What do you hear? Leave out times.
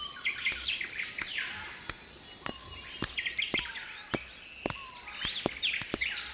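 Forest ambience: birds chirp repeatedly over a steady, high insect drone.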